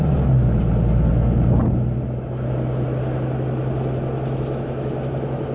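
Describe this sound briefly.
Volvo B9TL double-decker bus under way, heard from inside the passenger saloon: its six-cylinder diesel engine and driveline run steadily.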